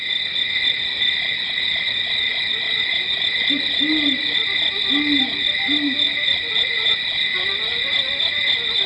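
Night ambience: crickets chirping steadily, with an owl hooting several short times around the middle.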